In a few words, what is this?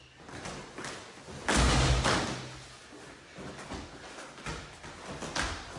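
wrestling dummy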